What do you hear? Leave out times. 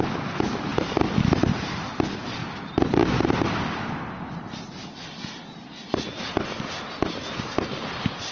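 Consumer firework cakes firing in rapid succession.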